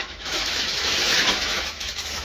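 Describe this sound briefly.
Plastic packaging rustling and crinkling as new pillows are pulled out of their bags and handled, with a few short thuds.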